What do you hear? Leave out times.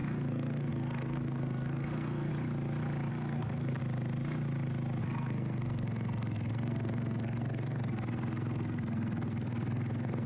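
Motorcycle engine running steadily while being ridden, heard up close from on the bike, its pitch shifting slightly with the throttle.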